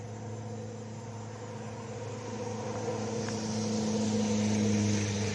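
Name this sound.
engine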